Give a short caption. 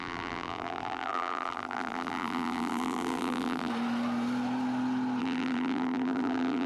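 Camouflaged prototype sports car with quad exhausts accelerating hard on a racetrack.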